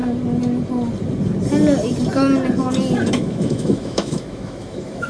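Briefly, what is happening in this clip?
Drawn-out, wavering shouted calls.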